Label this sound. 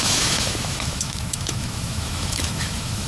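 fishing line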